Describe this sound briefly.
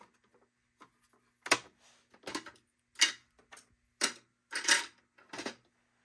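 Irregular clicks, taps and short rubs of hands working on the plastic parts and threads of a Baby Lock Evolution serger, over a faint steady low hum.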